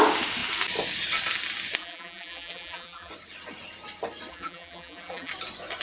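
Chopped garlic sizzling in hot oil in a nonstick frying pan, with many small crackles and pops. It is louder for the first couple of seconds, then settles to a quieter sizzle.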